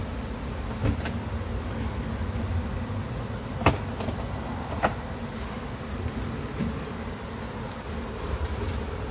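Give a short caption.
Many honeybees buzzing steadily around an opened hive, a stirred-up colony. A few sharp knocks break through.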